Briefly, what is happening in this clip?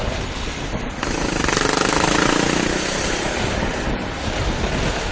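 Wind rushing over a helmet-mounted action camera's microphone while riding a motor scooter, with engine and road noise underneath.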